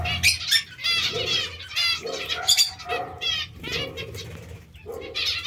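Zebra finches calling, short calls with several overtones repeating about twice a second, from more than one bird.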